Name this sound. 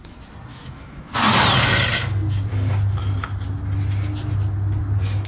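drill press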